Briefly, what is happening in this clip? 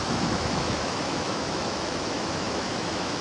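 Sea waves breaking against the shore.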